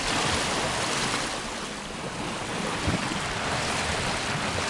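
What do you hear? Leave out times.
Water rushing along the hull of a sailing yacht under way, mixed with wind on the microphone.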